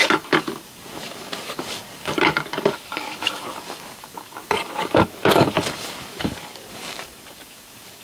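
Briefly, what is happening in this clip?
Cardboard packaging rustling and scraping as a box's end flap is opened and a metal ball joint separator fork is slid out and handled, with scattered sharp clicks and knocks.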